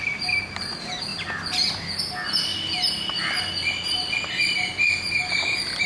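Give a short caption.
Outdoor chorus of wild birds chirping and trilling, many calls overlapping.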